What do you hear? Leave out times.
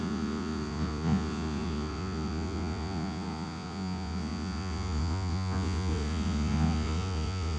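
Doosan DX225LC crawler excavator's diesel engine running steadily as it digs, with a low drone and a steady high whine.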